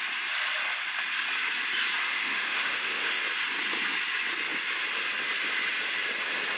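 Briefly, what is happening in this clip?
Freight train wagons (container flats and boxcars) rolling past, a steady hiss of steel wheels on the rails.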